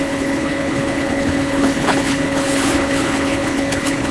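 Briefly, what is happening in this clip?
Soft rustling and a few light taps as fabric pieces are flipped and handled on a countertop.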